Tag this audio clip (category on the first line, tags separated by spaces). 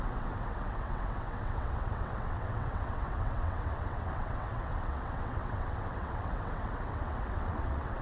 Soundscapes > Nature
alice-holt-forest nature raspberry-pi